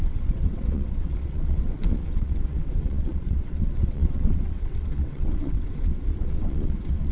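Steady low rumble inside a car driving on a rain-soaked expressway in a torrential downpour: tyres on standing water and heavy rain on the body, heard from the cabin.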